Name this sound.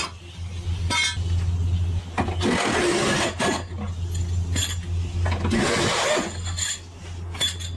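power tool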